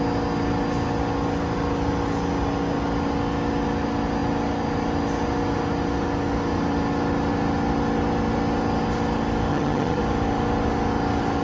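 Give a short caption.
Subway train running with a steady mechanical hum.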